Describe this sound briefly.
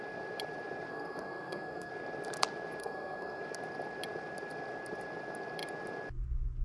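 Freshly lit paper-and-pine-kindling fire burning in a wood stove with its door cracked open.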